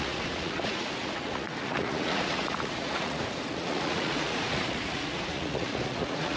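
Surf washing against jetty rocks, with wind buffeting the microphone: a steady rushing noise.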